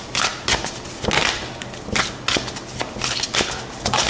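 Tarot cards being shuffled and handled: a run of irregular, sharp flicks and snaps of card stock.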